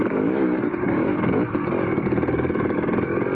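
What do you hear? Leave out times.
Dirt bike engine running continuously while being ridden, its pitch rising and falling again and again as the throttle opens and closes at low trail speed.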